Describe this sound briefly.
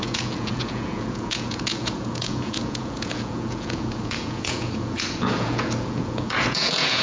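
Small scissors snipping through wig lace.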